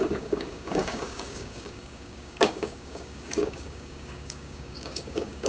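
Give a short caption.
Screwdriver working the terminal screws of a magnetic contactor, with small clicks and scrapes of tool and wire.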